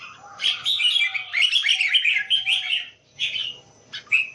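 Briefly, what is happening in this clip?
Caged red-whiskered bulbuls singing and calling: short, bright chirping phrases, one after another with brief gaps.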